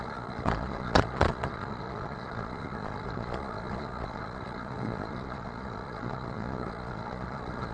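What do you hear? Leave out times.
Steady rolling noise of a bicycle ridden along city streets, with two short bursts of sharp rattling knocks.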